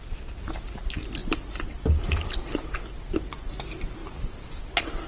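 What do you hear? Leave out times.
Close-miked chewing of strawberries and whipped cream.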